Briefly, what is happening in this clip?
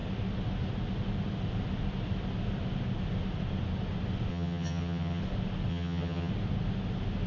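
Steady, deep hum of a kitchen ventilation fan.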